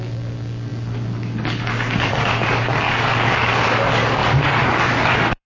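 Audience applauding, starting about one and a half seconds in and building, then cut off abruptly near the end. A steady low electrical hum runs underneath until the cut.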